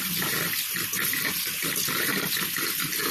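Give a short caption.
Tap water running into a stainless steel bowl while a hand swishes and rubs glutinous rice in the water, with irregular small splashes.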